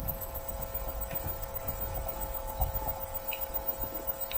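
Steady electrical hum holding several fixed tones, with a low, uneven rumble beneath it; no speech.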